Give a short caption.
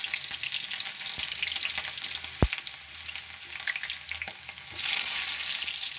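Chopped onions sizzling and crackling in hot oil in a metal kadai, freshly added to the well-heated oil.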